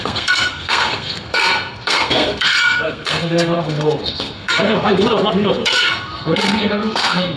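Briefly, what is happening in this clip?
Steel bricklaying trowel scraping and clinking against mortar and hollow red clay bricks, with many short, sharp taps and scrapes as bricks are laid and set.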